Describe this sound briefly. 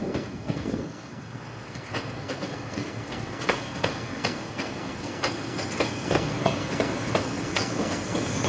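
Yellow JR West 115-series electric multiple unit running past, its wheels clicking in quick rhythmic groups over the rail joints above a steady motor and running hum.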